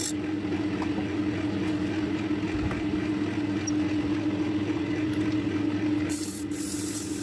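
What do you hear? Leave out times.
Wood lathe running with a steady hum while a tool or abrasive scrapes against the spinning paduk blank. The scraping comes and goes in passes.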